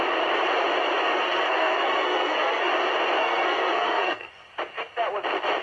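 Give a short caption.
FM receiver audio on the ISS 145.800 MHz downlink: a weak signal breaking up into choppy bursts of static with brief dropouts.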